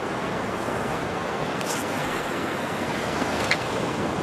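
Ocean surf breaking steadily on the beach, with wind on the microphone. A short swish about two seconds in comes as the long surf rod is swung through the cast. A sharp click follows a little before four seconds in.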